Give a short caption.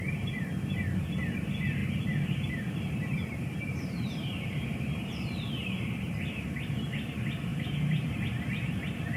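Songbirds chirping: quick runs of short falling chirps.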